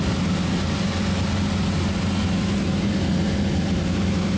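Cessna 172's piston engine and propeller droning steadily in flight, heard inside the cabin with a constant rush of air noise.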